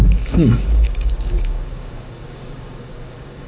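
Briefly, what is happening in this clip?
A man chewing soft mozzarella cheese while tasting wine.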